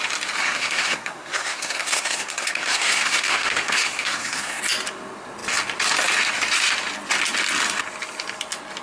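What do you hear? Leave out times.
Kitchen prep handling sounds: baking paper and a plastic zip bag rustling and crinkling as bacon strips are wrapped, with light clinks and taps of utensils.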